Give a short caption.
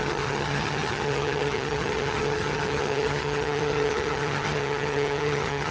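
Dryer blowers of a Christ GENIUS C160 rollover car wash running: a steady rush of air over a low hum, with a whine that wavers and drops out now and then.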